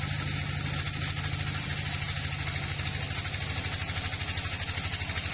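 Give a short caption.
Log band sawmill running steadily while sawing a teak log, a constant low machine hum.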